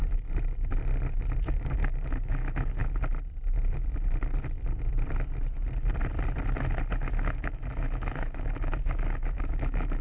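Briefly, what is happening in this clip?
Subaru boxer engine running hard, heard from inside the cabin, over a constant heavy low rumble, with dense knocking and rattling as the car bounces over a rough snow track.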